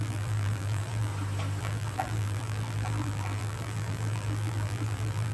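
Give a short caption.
Saltwater aquarium's filtration: water trickling and running over a steady low pump hum.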